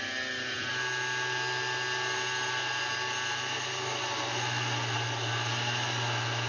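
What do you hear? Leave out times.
Electric angle grinder with a cutting disc running and cutting through a plastic drum, its motor whine shifting in pitch several times as the load changes.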